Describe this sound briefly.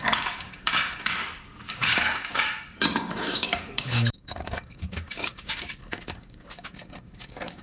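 Steel chain pipe wrench working a threaded fitting on a water pump's port.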